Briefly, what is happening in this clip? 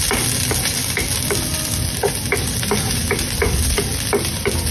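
Diced onions sizzling in hot oil in a nonstick wok.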